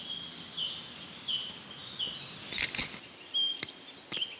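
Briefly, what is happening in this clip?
Caterpillar droppings (frass) falling from the canopy onto dry leaf litter in scattered faint ticks, like a light rain.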